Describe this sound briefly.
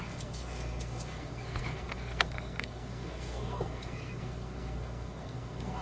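Hands pushing a soap loaf along a wooden soap cutter.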